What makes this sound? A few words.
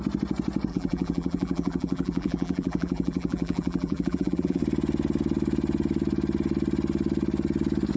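motorcycle engine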